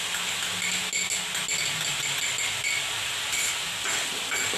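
Ginger-garlic paste being scraped off a small glass bowl with a metal spatula into a kadhai of frying onion paste: a quick run of clicks and taps, metal on glass and pan, over the first three seconds. A steady sizzle of hot oil runs underneath, and stirring scrapes return near the end.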